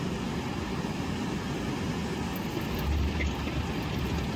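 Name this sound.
surf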